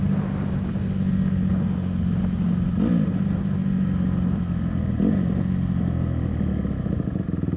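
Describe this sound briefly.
Honda CRF150R dirt bike's single-cylinder four-stroke engine running under way at steady revs.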